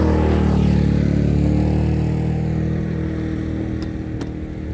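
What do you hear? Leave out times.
A motor vehicle passing by.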